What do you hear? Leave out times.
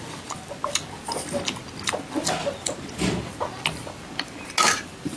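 A person chewing pieces of papaya.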